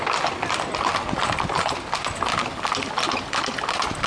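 Hooves of a pair of carriage horses clip-clopping on an asphalt road, the beats growing louder near the end as the horses come closer.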